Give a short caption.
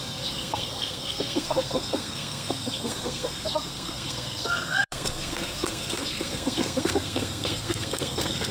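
A garden hose spraying water onto raw beef in a woven basket, a loud steady rush.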